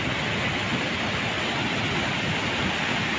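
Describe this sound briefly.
Muddy floodwater rushing in a torrent down a rocky hillside gully. It makes a loud, steady roar of water.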